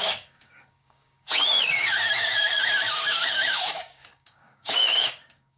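Milwaukee M12 Fuel cordless drill boring into wood with a Hercules auger bit in stop-start trigger pulls: a short burst, one of about two and a half seconds, another short burst, and a new one starting at the end. The motor whine wavers and sags as the drill strains under load, struggling because of a faulty grind on the Hercules bit's tip.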